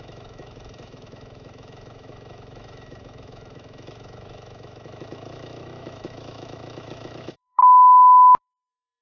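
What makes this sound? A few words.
motorcycle engine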